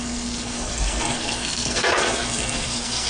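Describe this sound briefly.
Vegetables being set into a disposable aluminum foil catering pan.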